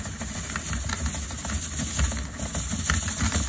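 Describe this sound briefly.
Playground sand being shaken on an adjustable window screen and sifted through it: a steady rattling hiss of grains, full of small ticks, over a steady low rumble.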